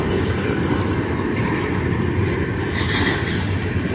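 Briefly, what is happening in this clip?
Long welded-rail train's flatcars rolling past, steel wheels rumbling and clicking over the track, with a few sharper clanks.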